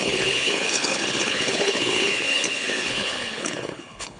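Electric hand mixer running, its beaters whisking thin batter in a glass bowl, with a steady high whine. The mixer switches off about three and a half seconds in.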